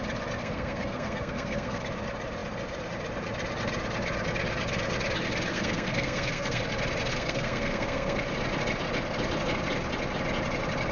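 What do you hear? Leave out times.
Sulzer diesel engine of an Electroputere LDE2100 (060-DA) diesel-electric locomotive running steadily at close range.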